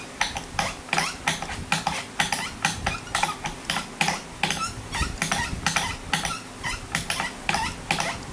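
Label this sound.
guitar hardware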